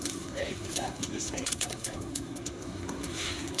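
Campfire crackling, with sharp irregular pops that sound like popcorn, under faint background voices.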